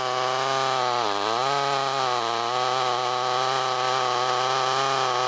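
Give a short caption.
A vintage McCulloch Mini Mac 35 two-stroke top-handle chainsaw running at full throttle through a log.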